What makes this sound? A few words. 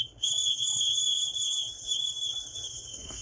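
recorder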